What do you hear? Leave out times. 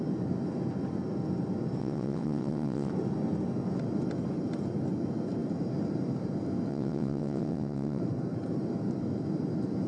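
Cabin noise of an Airbus A330-300 airliner on final approach: a steady rush of airflow and engine drone heard through the fuselage, with faint steady whines above it.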